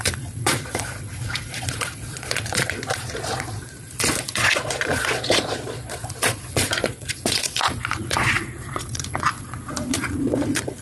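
Banana flower being stripped by hand: crisp snaps and tearing as the bracts are peeled back and the florets broken off, at an uneven pace, with a few sharper snaps among them.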